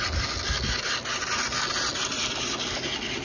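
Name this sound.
wind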